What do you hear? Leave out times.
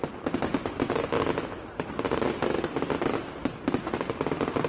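Fireworks display: aerial shells bursting in a rapid, near-continuous barrage of bangs and crackle, with a few short lulls.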